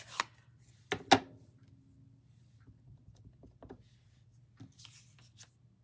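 Hard plastic clicks and taps of an acrylic stamp block on a plastic-cased ink pad as a clear stamp is inked: a sharp double click about a second in, then a few faint taps as the stamp is pressed onto card.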